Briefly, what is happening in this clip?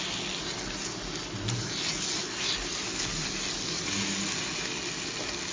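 Thick eggplant masala frying in oil in a wok, a steady sizzle, while it is stirred with a spatula.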